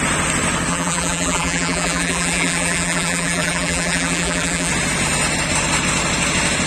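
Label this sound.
machine drone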